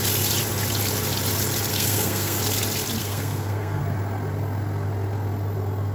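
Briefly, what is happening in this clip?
Kitchen tap water running into a sink as eggplants are rinsed under it by hand: a steady splashing hiss over a low even hum.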